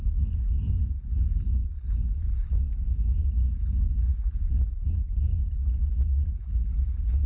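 Loud, unsteady low rumble of wind buffeting a camera microphone that is racing down a zipline cable.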